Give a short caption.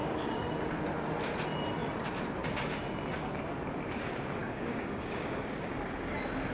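Articulated electric trolleybus passing close in city street traffic: a steady rush of drive and tyre noise.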